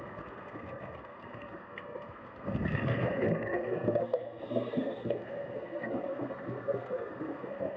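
Scuba diver's exhaled air bubbling out of the regulator underwater: a loud gurgling rush starting a little under three seconds in, then easing off.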